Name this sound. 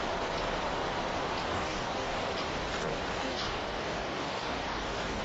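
clock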